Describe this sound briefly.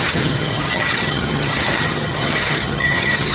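Shrink sleeve labeling machine running, with glass wine bottles clinking as they ride the conveyor.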